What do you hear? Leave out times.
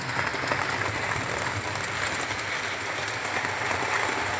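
Model Class 67 diesel locomotive hauling coaches round a model railway layout: the motor's steady low hum under a dense, fast rattle of wheels clicking over the track.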